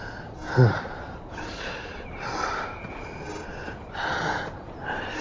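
A man breathing hard from exertion, with about five heavy breaths roughly a second apart and a short falling grunt about a second in.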